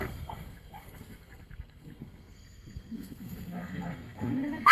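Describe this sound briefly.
Border collie sheepdog barking in short, sharp yips in bunches.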